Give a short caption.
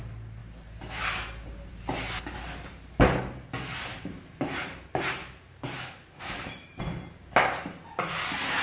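Hands kneading a large ball of bread dough on a floured table.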